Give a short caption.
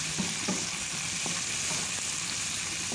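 Chopped garlic and sliced green chillies sizzling steadily in hot oil in a wok, stirred with a wooden spatula that clicks against the pan now and then.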